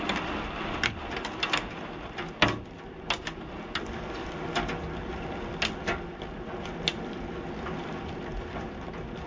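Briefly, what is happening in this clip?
Hailstones striking window glass during a heavy storm: irregular sharp knocks over a steady hiss of rain and wind.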